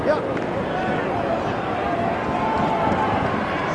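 Steady, low stadium crowd noise with faint scattered voices at an Australian rules football match, as the crowd waits on a set shot at goal.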